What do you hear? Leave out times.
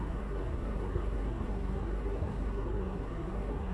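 City street ambience with road traffic.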